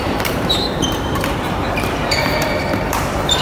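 Badminton doubles rally: a few sharp racket hits on the shuttlecock, with short high squeaks of court shoes on the floor, over steady background noise.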